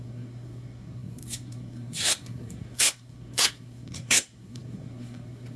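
Duct tape being ripped off the roll in four short, loud tearing pulls.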